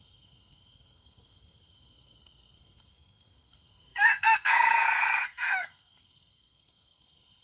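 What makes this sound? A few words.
rooster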